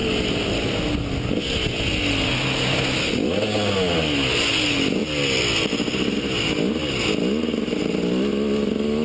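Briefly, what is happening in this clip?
KTM EXC enduro motorcycle engine, heard from the rider's helmet camera, revving up and easing off again and again as the bike is ridden along a dirt track.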